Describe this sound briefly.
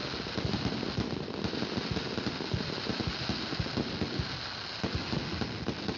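Fireworks display going off overhead: a dense, continuous rattle of bangs and crackling with no break.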